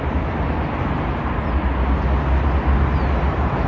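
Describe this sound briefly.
Distant passenger train rumbling past behind trees, blended with road traffic noise as a steady low rumble under an outdoor hiss.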